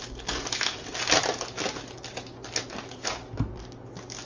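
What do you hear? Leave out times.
Foil trading-card pack wrappers crinkling and tearing as hands open and handle sealed packs, in a string of irregular crackly bursts.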